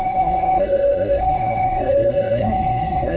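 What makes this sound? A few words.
crossing alarm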